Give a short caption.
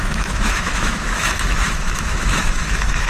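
Footsteps and rustling through dry pine needles, twigs and blueberry shrubs on a forest floor, with scattered small crackles of twigs underfoot.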